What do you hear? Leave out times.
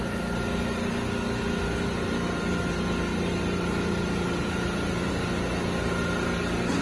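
A Futura Millennium touchless car wash running steadily, with the even hum and whine of its pumps and spray.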